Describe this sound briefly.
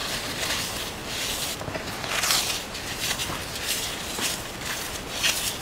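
Hands crumbling and squeezing chunks of baked floral foam coated in cornstarch: soft, dry crunching and powdery crumbling, quiet and irregular, with a couple of louder squeezes.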